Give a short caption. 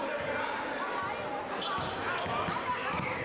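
Basketball dribbled on a hardwood gym floor during live play, with indistinct voices of players and spectators throughout, echoing in a large gym.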